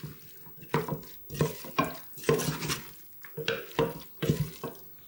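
Metal spoon stirring raw chicken pieces coated in oil, onion and spices in a stainless steel pot. It scrapes and knocks against the pot in short strokes about twice a second, with the wet mix squishing between them.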